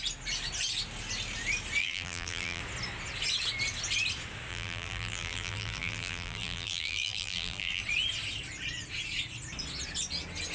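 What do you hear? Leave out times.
Many caged songbirds chirping and twittering at once, a dense tangle of short, high, overlapping calls.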